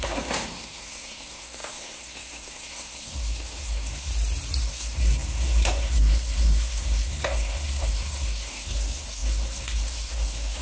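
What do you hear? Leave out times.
Pastéis frying in hot oil in a shallow aluminium pan: a steady sizzle with scattered sharp clicks.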